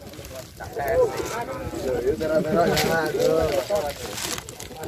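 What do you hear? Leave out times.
Overlapping voices of a group of people talking and calling to one another.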